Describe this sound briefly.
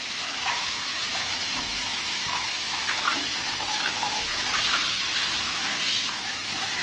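Kitchen tap running hard into a stainless steel sink, the water splashing into a ceramic bowl as raw chicken breast is rinsed by hand, with a few knocks from the bowl and hands.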